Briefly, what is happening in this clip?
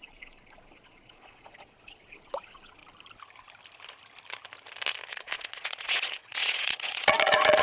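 A small stream trickling steadily.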